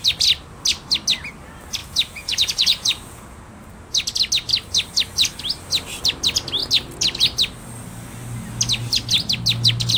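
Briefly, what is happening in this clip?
Bar-winged prinia (ciblek) singing.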